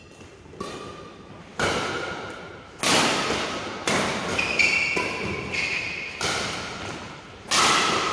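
Badminton rackets striking a shuttlecock in a doubles rally: a string of about eight sharp hits roughly a second apart, each echoing in the hall.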